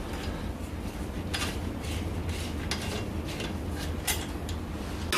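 Light metallic clicks and clinks of wire spokes and nipples being handled and worked on a motorcycle wheel rim, with one louder, brief metal clatter about five seconds in.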